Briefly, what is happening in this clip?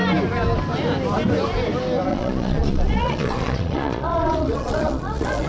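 Several children's and adults' voices talking and calling over one another, none close enough to make out, with a few sharp clicks.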